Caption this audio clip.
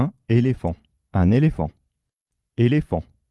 Speech > Solo speech
Elephant pronounced in French
Saying "Elephant" in french. Two firest take is saying "an elephant" 3rd one is just "elephant". Spoken into a Shure SM57 with a A2WS, recorded in a Tascam FR-AV2. Used Audacity to trim.
FR-AV2, Tascam